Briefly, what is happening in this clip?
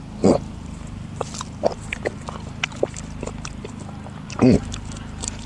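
A man eating a spoonful of baked beans close to a clip-on microphone.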